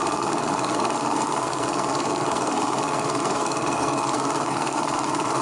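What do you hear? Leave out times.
Film projector running, a steady mechanical whir that does not change throughout.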